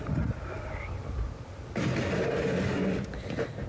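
Wind and handling noise on a handheld camera's microphone as it is swung about: brief low rumbles in the first half, then a rustle of clothing against the microphone from about halfway through, lasting a second and a half.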